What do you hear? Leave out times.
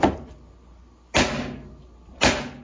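Chef's knife chopping through a green-cracking russula mushroom cap onto a cutting board: a few faint taps.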